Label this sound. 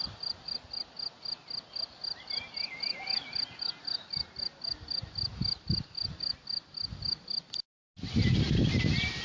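cricket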